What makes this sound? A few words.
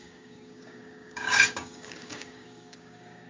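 fork on plate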